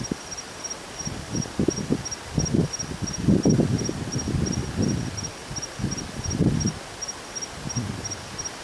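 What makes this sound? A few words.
cricket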